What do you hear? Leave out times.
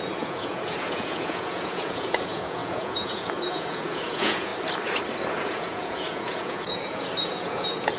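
Outdoor nature ambience.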